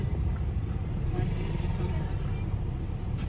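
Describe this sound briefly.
Engine and road noise inside a moving car's cabin, a steady low rumble as the car drives along a rough rural road.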